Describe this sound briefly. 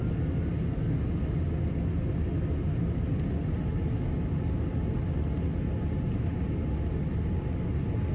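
Steady low rumble of a jet airliner rolling along the ground, heard from inside the passenger cabin, with faint engine whines that slowly rise in pitch now and then.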